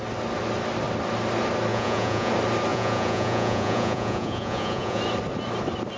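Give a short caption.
A steady engine drone with wind rushing across the microphone.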